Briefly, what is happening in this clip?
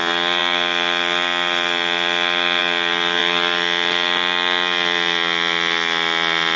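Mills 1.3 cc model diesel (compression-ignition two-stroke) engine running steadily with its propeller spinning. Its pitch wavers up and down a few times as the compression screw and needle valve are adjusted to tune its running speed.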